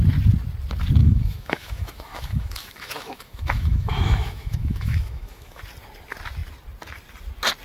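Footsteps on dry, cracked soil, with scattered short clicks, amid two long spells of deep rumbling from wind and handling on a phone's microphone as it is carried along.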